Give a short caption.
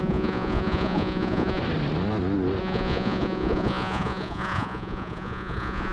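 Minibike racing engines revving hard, their pitch rising and falling again and again as the bikes accelerate and back off through the turns.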